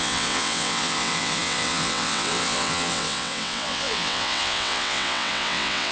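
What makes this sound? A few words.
steam locomotive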